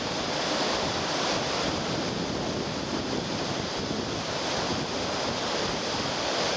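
River rapid: white water rushing steadily over and between boulders.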